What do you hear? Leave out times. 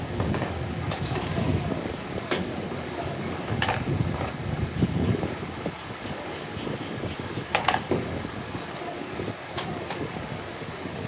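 Scattered metal clinks and knocks of hand tools on an excavator's hydraulic control valve block as it is worked on with a hex key and wrenches, over a steady low rumble of workshop background noise.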